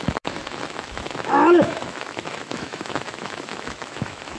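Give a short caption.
Steady rain pattering on wet ground and vegetation.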